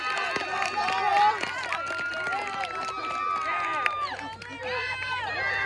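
Several people talking over one another in a group, a babble of voices with no clear words.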